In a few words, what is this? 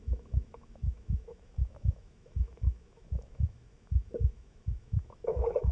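heartbeat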